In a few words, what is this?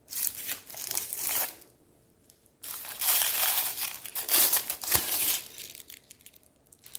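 wrapper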